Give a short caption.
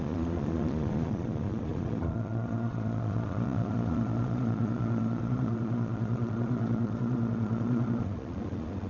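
Panasonic NA-F180P7T 18 kg washing machine in its spin cycle with a king-size comforter.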